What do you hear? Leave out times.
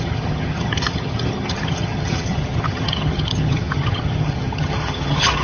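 Sulcata tortoise biting and crunching raw lettuce, green bell pepper and carrot, with scattered crisp crunches.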